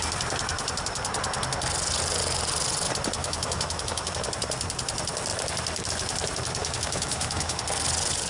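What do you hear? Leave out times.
Lawn sprinkler running.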